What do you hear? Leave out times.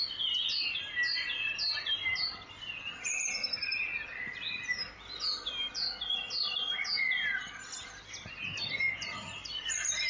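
Several songbirds singing together in a chorus: dense overlapping chirps and trills.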